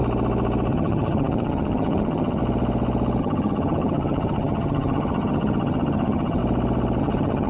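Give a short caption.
Small tractor engine running steadily, hauling a subsoiler (soil loosener) through the ground.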